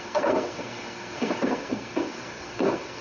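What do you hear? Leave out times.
A hardened scribe, held fixed in a milling machine's collet, scrapes a shallow key slot into a metal part as it is worked back and forth by hand, taking a couple of thousandths per pass.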